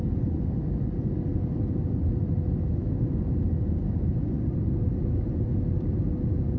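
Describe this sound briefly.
Steady cabin noise of a passenger jet on final approach with flaps extended: engine drone and rushing air, a low rumble with a steady whine above it.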